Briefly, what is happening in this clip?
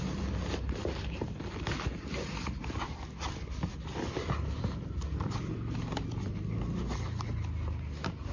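Cardboard packaging and tissue paper being handled: box flaps scraping and clicking, paper rustling, with scattered sharp taps.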